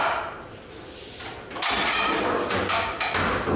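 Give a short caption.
Handling noise from plastic air-line tubing being fed through a length of conduit.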